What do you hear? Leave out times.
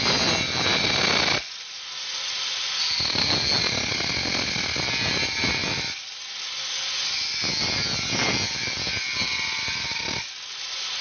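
Angle grinder with a thin 125 mm cutting wheel (0.8 mm, type 42) cutting through metal again and again.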